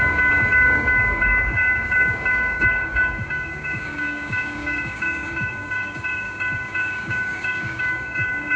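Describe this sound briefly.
Freight train cars rolling through a street grade crossing, wheels rumbling and knocking over the rail joints, while the crossing's warning bell rings as a steady high tone.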